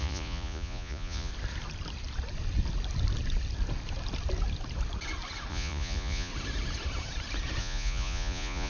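River water lapping and trickling against an inflatable boat's hull, with a steady low wind rumble on the microphone; the splashing grows brighter about halfway through.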